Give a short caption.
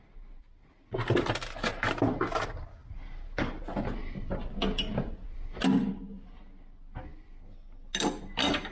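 Cordless drill driving screws to fix a hasp.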